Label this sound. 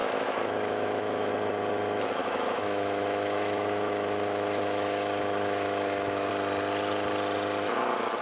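model engine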